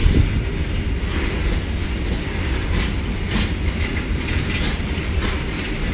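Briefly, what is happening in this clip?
Coal-laden BOXNHL open freight wagons rolling past.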